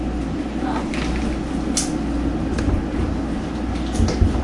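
Spoon stirring thick squirrel and dumplings in an enamel pot: a few faint clicks, then soft knocks and a clink against the pot near the end, over a steady low hum.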